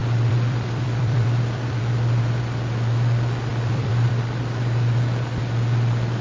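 Steady low hum under a constant hiss, gently swelling and easing about once a second, with no sudden sounds.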